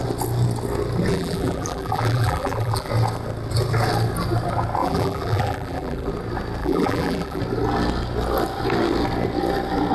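Snowmobile engine running at a steady cruise while riding over packed snow, with scattered knocks and rattles.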